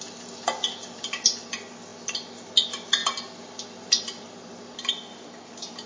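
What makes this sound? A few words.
frying oil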